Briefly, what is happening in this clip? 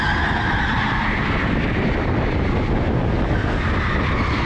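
Onboard sound of an electric go-kart at speed: a steady rumble of the kart, with tyres squealing in long wavering squeals that rise and fall through the corners.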